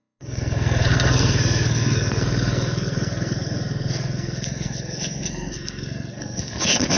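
A steady low drone with a fine rapid pulse that slowly fades, with a few scattered clicks, then loud irregular buffeting and crackling on the microphone near the end as the camera swings about on a moving bicycle.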